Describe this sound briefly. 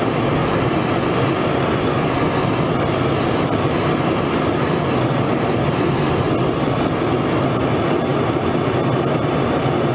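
A radio-control model jet's engine running steadily at idle, heard close up through the airframe-mounted camera.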